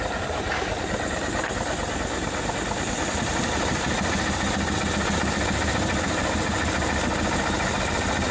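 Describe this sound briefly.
Small two-cylinder compound vertical steam engine running steadily at about 200 rpm under steam from its boiler, driving an alternator by V-belt, with a continuous hiss of steam.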